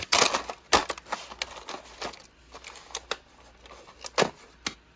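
Plastic clamshell VHS cases being handled on a wooden floor: a series of clicks, taps and knocks of hard plastic with a brief rustle, the sharpest knocks about a second in and again near the end.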